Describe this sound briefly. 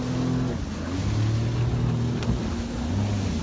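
Jet ski engine running at speed across waves, its note stepping up and down again and again as the throttle and load change. Wind buffets the microphone and water rushes and splashes against the hull throughout.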